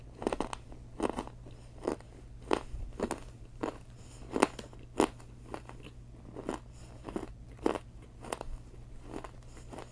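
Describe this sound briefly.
Close-miked biting and chewing of a hard, crunchy Mexican clay pot treat.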